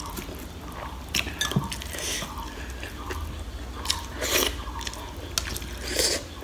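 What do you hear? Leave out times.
Close-up eating sounds: chewing and wet mouth clicks and smacks from a mouthful of rice and chicken curry. Fingers mix the rice and gravy on a steel plate.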